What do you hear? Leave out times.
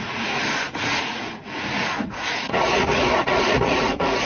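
Hand sanding of hardwood sledge rails with coarse P60 sandpaper on a sanding block: fast back-and-forth rasping strokes, pausing briefly a couple of times.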